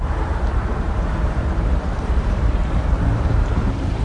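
Steady low rumble of wind and a boat's engine out on open water, starting abruptly just after the start. A low engine hum becomes clearer near the end.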